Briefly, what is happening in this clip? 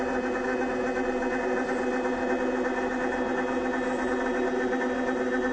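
Vibration therapy apparatus running steadily with a patient lying on it: an even, continuous mechanical hum with a strong pitched tone.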